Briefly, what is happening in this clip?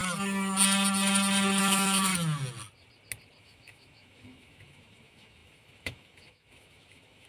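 Pen-style mini rotary drill with a micro drill bit whirring steadily as it bores into a small PVC plastic part.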